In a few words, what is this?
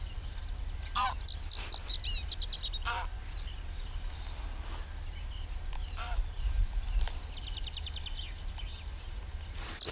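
bird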